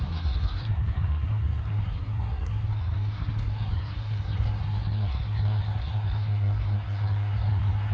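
Steady low drone of a John Deere 8400i self-propelled forage harvester chopping grass, with small birds chirping in quick runs of high notes over it.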